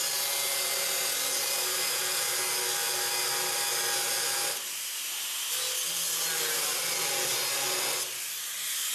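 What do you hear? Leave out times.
Angle grinder with a cut-off wheel cutting through the hardened steel of an old sawmill blade: a steady, high-pitched grinding screech over the motor's whine, easing off briefly a few times as the wheel is lifted or repositioned.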